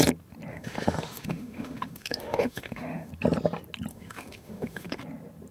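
A loud slurp of ramen broth from a wooden spoon right at the start, followed by close-miked chewing and small mouth sounds.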